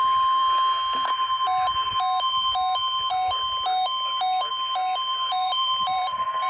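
Weather alert radios going off for the NOAA Weather Radio weekly test. A steady, loud alarm tone runs throughout, and from about a second in, pulsing beeps join it at about two a second.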